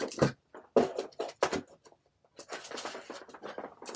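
Bagged comic books being handled and pulled from a cardboard box: a few sharp taps and clicks, then plastic sleeves rustling.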